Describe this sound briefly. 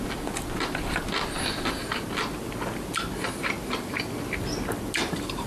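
Close-miked mouth sounds of a person eating rice by hand: chewing with many short wet clicks and smacks.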